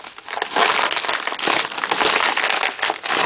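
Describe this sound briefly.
Plastic bubble-padded mailer crinkling and rustling as it is handled and opened.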